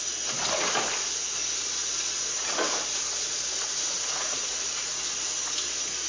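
Tap running steadily into a sink, with a few light knocks and clatters about a second in and again near three seconds.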